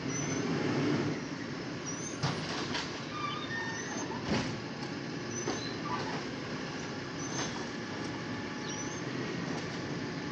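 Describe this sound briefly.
Garbage truck working out of sight along the street: a heavy engine running.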